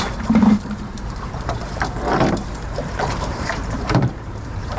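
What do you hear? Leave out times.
Steady wind rumble and water moving around a small fiberglass skiff, with a few dull knocks on the deck as a fish is handled.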